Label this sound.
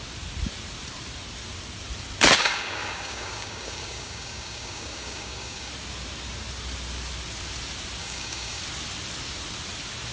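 air rifle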